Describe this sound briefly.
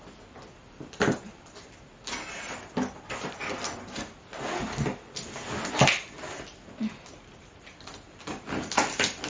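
Taped cardboard shipping box being worked open by hand: scraping and rustling at the seams, broken by sharp knocks and clicks.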